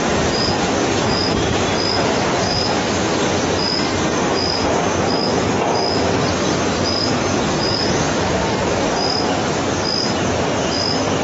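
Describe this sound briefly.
Insect chirping.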